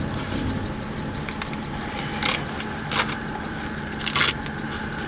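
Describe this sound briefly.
Steady in-flight cabin noise inside the Solar Impulse 2 solar-powered aircraft's cockpit: a hum with a faint steady whine.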